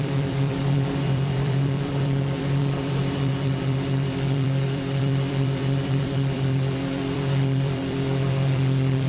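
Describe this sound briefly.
HMF U580 quadcopter's Gartt 3508 brushless motors and propellers humming steadily, heard from the camera on board.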